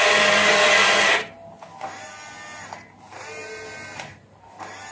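A toy radio-controlled tower crane's small electric slewing motor and plastic gears whirring, with its small pinion broken. The whir is louder for about the first second and a half, then runs more quietly in three short spells with brief stops between them.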